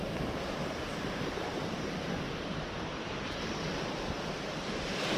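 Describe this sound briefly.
Ocean surf breaking and washing up the beach, with wind buffeting the microphone.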